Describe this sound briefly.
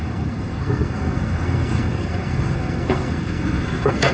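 T-handle wrench tightening the nuts on a fuel gauge sender plate in a steel motorcycle fuel tank.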